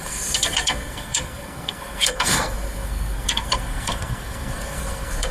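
A run of sharp, irregularly spaced clicks and ticks, about ten in all, some in quick pairs, over a steady low rumble.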